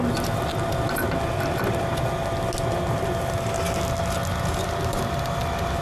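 A sharp click right at the start, then a few lighter clicks and taps, from the laminator's slitter head being handled on its bar. A steady faint hum runs underneath.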